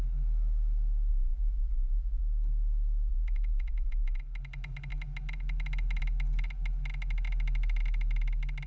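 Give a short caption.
Jeep Wrangler engine running steadily under load as it drives through deep mud, the low drone dipping briefly now and then.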